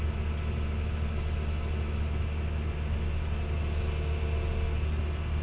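Komatsu PC200 excavator's diesel engine running steadily, heard from inside the cab as a low hum, with a faint thin higher tone for about a second and a half in the middle.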